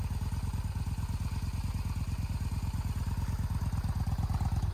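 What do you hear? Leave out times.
2014 Yamaha Bolt's air-cooled 942 cc V-twin idling steadily in neutral.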